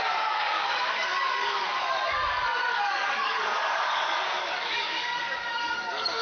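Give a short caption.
Voices of a crowd shouting and calling out in a large sports hall, rising and falling in phrases, with a basketball bouncing on the hardwood court.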